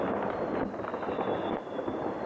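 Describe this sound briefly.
New Year's Eve fireworks going off all around: a continuous din of bangs and crackling firecrackers with many sharp reports.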